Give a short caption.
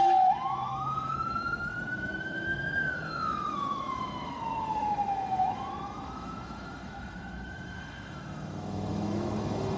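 Ambulance siren in slow wail mode, rising and falling in long sweeps.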